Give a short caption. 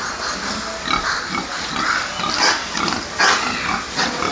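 A pen of domestic pigs calling: many short, overlapping calls throughout.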